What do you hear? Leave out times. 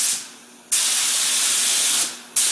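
Gravity-feed spray gun spraying primer.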